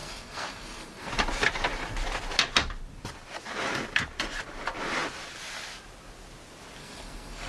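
Handling of a plastic and metal-mesh laptop cooling pad on a table: a run of clicks, knocks and scraping, loudest a little under halfway through, then quieter for the last few seconds.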